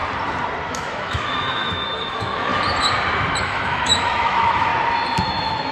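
Indoor court play: shoes squeaking in short chirps on the floor and a few ball thuds over a background murmur of voices.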